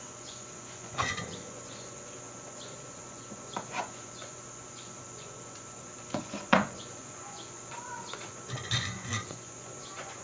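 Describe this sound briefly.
Scattered light clicks and knocks of multimeter probes and circuit boards being handled on a workbench.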